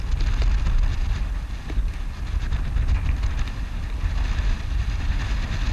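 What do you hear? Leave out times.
Wind buffeting the camera's microphone, an uneven low rumble, with a fine crackling hiss of small waves lapping around the wading angler.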